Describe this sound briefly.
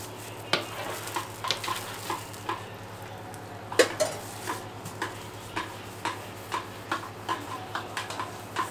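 Filling of shredded vegetables being stirred and tossed in a small stainless-steel pot.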